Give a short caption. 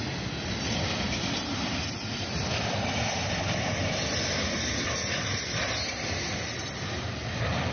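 Freight train of autorack cars rolling past: steady rumble and clatter of steel wheels on the rails.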